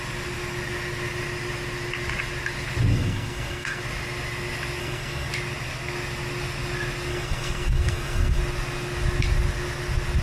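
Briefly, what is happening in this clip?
3D printer's cooling fan running steadily, with a constant hum.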